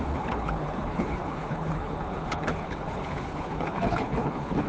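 Running noise of a car as picked up by its dashcam: a steady engine hum over low road rumble, with a few faint clicks around the middle and near the end.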